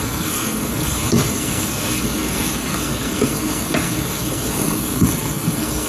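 Noodles in coconut curry sauce sizzling in a hot saucepan while being stirred with a slotted spoon, which knocks against the pot four times, loudest about a second in.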